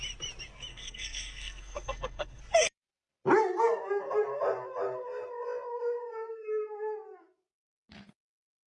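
A Doberman howling: one long howl starting about three seconds in, holding a steady pitch that sags slightly before it fades out about four seconds later. Before it, a steady low rumble of a car cabin with faint high wavering tones.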